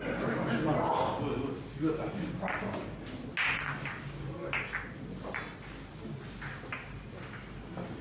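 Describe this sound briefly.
Billiard balls rolled by hand in boccette clicking sharply against one another and against the cushions.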